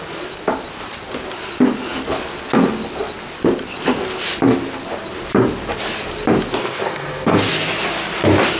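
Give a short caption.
Footsteps climbing wooden stairs.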